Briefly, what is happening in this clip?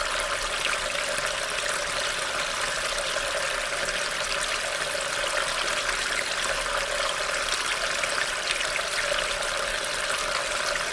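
Rain falling steadily: an even, unbroken hiss of drops.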